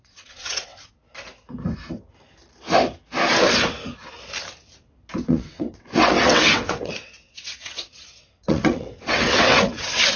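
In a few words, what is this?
hand plane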